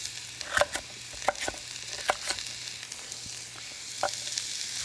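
A knife chopping red bell pepper on a wooden chopping board: about seven sharp knocks at irregular intervals. Under them, the steady sizzle of onions frying in oil in a hot pan.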